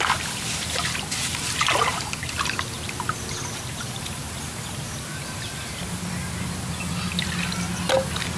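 Hands working in shallow muddy water: small splashes, trickling and dripping, with a sharper splash about seven and a half seconds in.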